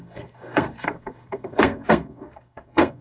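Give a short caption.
Plastic toy food truck's hinged panels being folded shut and handled: a series of plastic clicks and knocks.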